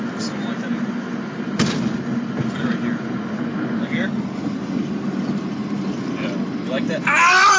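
Steady road and engine noise inside a moving car's cabin, with a sharp click about one and a half seconds in. Near the end a person cries out loudly, the voice falling in pitch.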